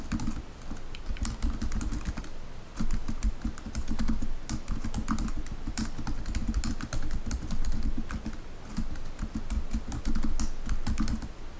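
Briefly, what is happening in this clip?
Typing on a computer keyboard: a steady run of keystroke clicks.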